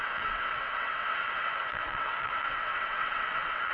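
Steady static-like hiss, even and unchanging.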